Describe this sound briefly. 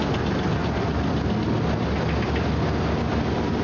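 Heavy military vehicles' diesel engines running steadily as they drive past.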